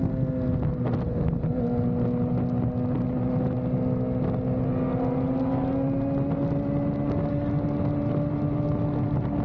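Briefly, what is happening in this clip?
Sport-bike engines running at a steady cruising speed, their drone rising and falling slowly in pitch.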